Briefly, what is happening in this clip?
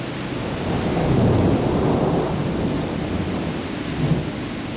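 Heavy rain falling steadily.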